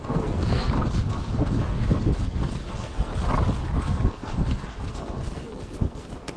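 Hoofbeats of ridden horses on a soft, leaf-covered woodland track, under a heavy rumble of wind buffeting an action camera's microphone mounted on the rider.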